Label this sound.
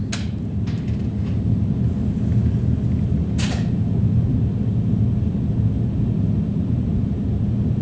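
rifle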